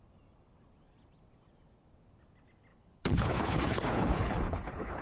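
A single rifle shot from a Nosler Mountain Carbon rifle in 27 Nosler, fired about three seconds in to check the rifle's zero, followed by a long rumbling echo that fades slowly.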